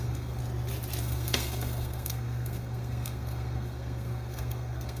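Light rustling and clicking in dry leaf litter and from steel feeding tongs as a yellow-tail cribo takes a quail chick from them, with a sharper click about one and a half seconds in, over a steady low hum.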